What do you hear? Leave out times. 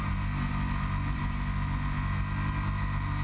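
Yamaha TDM 900's parallel-twin engine under way through a run of bends, its note rising and falling repeatedly as the throttle is opened and rolled off.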